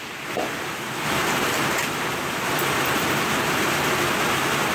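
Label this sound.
rifle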